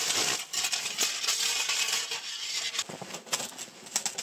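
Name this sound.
stove assembly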